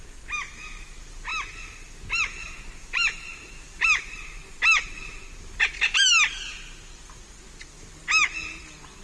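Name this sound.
tern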